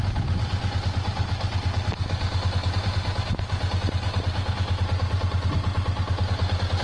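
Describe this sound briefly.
Yamaha Sniper 150's single-cylinder four-stroke engine idling steadily, just rebuilt with a new cylinder block, piston pin and piston rings. It runs without the noise that prompted the overhaul.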